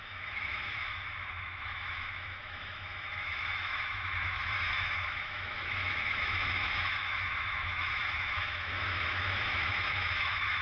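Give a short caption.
Snowboard sliding and carving through powder snow: a steady rushing hiss that swells and eases with the turns, with wind rumbling on the microphone.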